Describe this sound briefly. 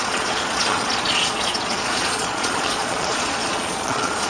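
Chicken fillets sizzling steadily in hot oil in a stainless frying pan as they are seared to seal them.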